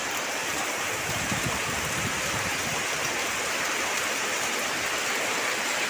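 Heavy rain pouring steadily onto a grove of coconut palms and banana plants, an even, unbroken hiss.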